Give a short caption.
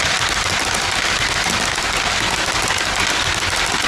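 HO scale model train running on KATO Unitrack.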